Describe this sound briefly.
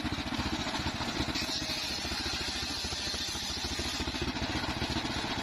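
Engine-driven homemade circular sawmill running steadily, its large blade ripping teak lengthwise into rafters.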